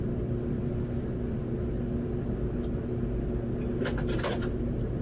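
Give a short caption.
Steady low machine hum of room noise.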